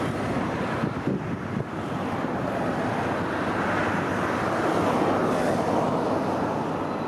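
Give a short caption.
Class 66 diesel-electric locomotive moving slowly, its EMD two-stroke diesel engine running with a steady low drone over general rail noise.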